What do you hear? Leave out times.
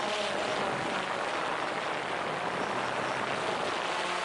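DJI Phantom 4 quadcopter's motors and propellers whirring in flight, picked up close by a camera mounted under the drone.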